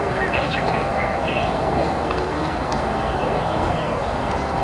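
Outdoor ambience: a steady rushing background noise, with small birds chirping now and then, most of the chirps in the first two seconds.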